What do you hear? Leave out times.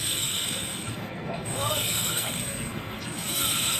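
Hand-spun front wheel of a Honda City i-VTEC scraping metal on metal, a rough grinding that swells and fades with each turn of the wheel. The brake pad is worn through to its steel backing and is rubbing the disc, with the caliper jammed. The sound resembles a broken wheel bearing, which is what the owner first took it for.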